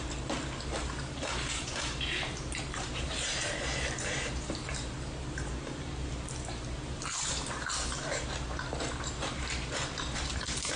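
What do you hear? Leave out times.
Close-miked mukbang chewing of rice, fried milkfish and raw greens eaten by hand: wet chewing with sharp crunchy bites now and then, over a steady low hum.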